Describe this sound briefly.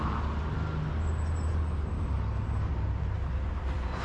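City street traffic: a steady low engine rumble from passing and idling vehicles.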